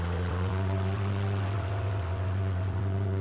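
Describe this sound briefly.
Paramotor engine and propeller running at full throttle for takeoff and climb-out, a loud steady drone.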